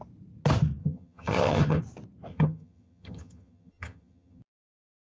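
Desk and computer handling noises picked up by a laptop or headset microphone: a sharp click, a short rustle, then a few softer clicks. The sound then cuts off suddenly into total silence.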